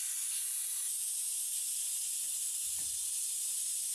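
Air-driven vacuum brake bleeder hissing steadily as compressed air rushes through it, pulling vacuum on the brake caliper's bleed line before the fluid is drawn out. A couple of faint knocks about two and a half and three seconds in.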